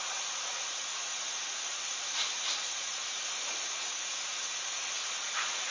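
A steady, even hiss, with faint short sounds about two and a half seconds in and a slight swell near the end.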